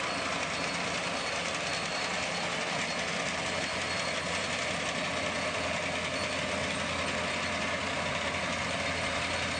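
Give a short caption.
Kubota KAR90 combine harvester running steadily while harvesting rice, a continuous engine and machinery drone.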